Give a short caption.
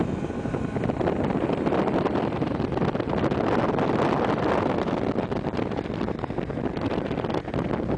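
Loud, steady rush of wind buffeting the microphone over the running of a vehicle moving across snow, with a snowmobile driving close alongside. No single engine tone stands out above the noise.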